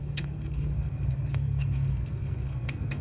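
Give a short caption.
Metal trash tongs clicking and scraping against the concrete and debris of a drain channel, with about half a dozen sharp clicks spread through, over a steady low motor hum.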